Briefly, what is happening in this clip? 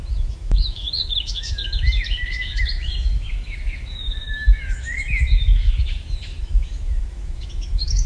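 Dawn chorus of many small birds singing and calling over one another, with wind buffeting the microphone as a gusty low rumble.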